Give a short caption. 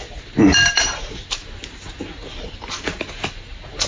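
Eating at the table: chopsticks clicking against a glass rice bowl and dishes.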